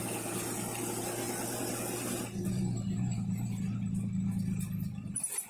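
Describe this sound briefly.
MSRTC bus's diesel engine running under way, heard from inside the cabin together with road noise.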